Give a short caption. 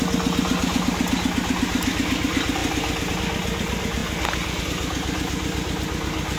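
Single-cylinder diesel engine of a two-wheel 'công nông' tractor chugging steadily, a fast even run of firing strokes, as it pulls its loaded cart through deep mud.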